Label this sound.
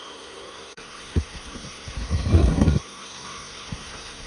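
angle grinder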